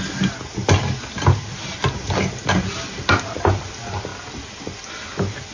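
Kitchen utensils clicking and knocking against dishes in irregular taps, roughly two a second, with one sharper knock about three seconds in.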